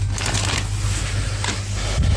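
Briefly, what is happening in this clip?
Clear plastic plant sleeves crinkling as potted houseplants are handled and pushed aside, in many short rustles.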